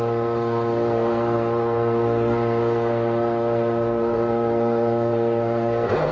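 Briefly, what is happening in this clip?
Honda RA108 Formula One car's 2.4-litre V8 idling steadily.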